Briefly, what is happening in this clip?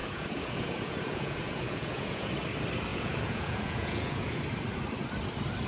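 Small motorcycles and scooters running in a convoy, heard from a moving motorcycle, with wind rumbling steadily on the microphone.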